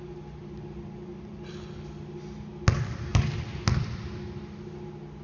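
Basketball dribbled three times on a hardwood gym floor, about half a second apart, each bounce echoing in the hall: the player's routine before a free throw. A steady low hum runs underneath.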